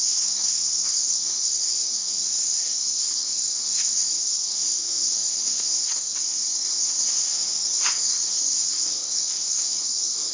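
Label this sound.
insects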